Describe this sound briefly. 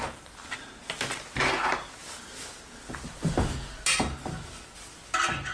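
Small metal fasteners and corner gussets clinking and tapping on a wooden table as they are handled and fitted together, with several separate sharp clicks spread through.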